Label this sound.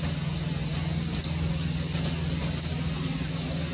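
animal chirp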